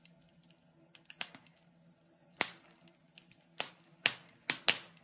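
Scattered sharp clicks and pops at irregular intervals over a faint steady low hum, about half a dozen of them loud.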